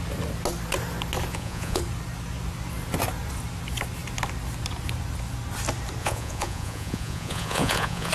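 Scattered clicks and knocks of hands handling a Panasonic Toughbook CF-31 laptop as its power adapter cable is plugged into the side. A rattling cluster of clicks comes near the end, over a steady low hum.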